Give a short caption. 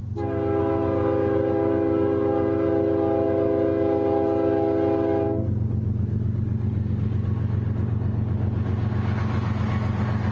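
Approaching BNSF GE ES44DC diesel locomotives, their engines drumming low and growing steadily louder, sound a chord horn: two long blasts.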